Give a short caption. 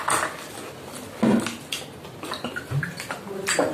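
Crisp fuchka (pani puri) shells being cracked open and eaten.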